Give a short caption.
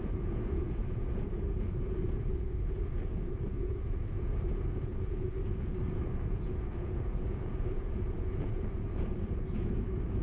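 Steady rumble and wind noise of a bicycle riding along a paved bike lane, picked up by a camera mounted on the bike.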